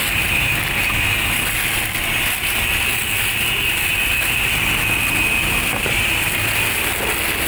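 Plastic wrapping crinkling in short bursts as a piston is handled inside a cardboard box, over steady background noise with a constant high-pitched hum.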